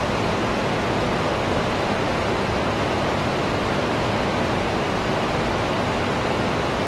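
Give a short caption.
A steady, even hiss of room noise with no other sound.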